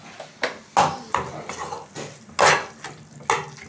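A slotted spatula scrapes and knocks against a kadai while crumbled paneer is stirred and sautéed. There are about five sharp strokes, irregularly spaced, the loudest about a second in and again at about two and a half seconds.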